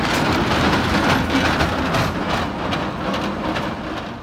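San Francisco cable car passing close by, its steel wheels rumbling and clattering on the street rails. The sound is loudest about a second in and fades as the car moves away.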